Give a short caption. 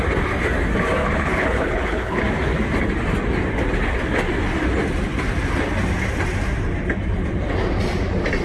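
Freight train rolling past close by: a steady low rumble with steel wheels clicking and knocking over the rails.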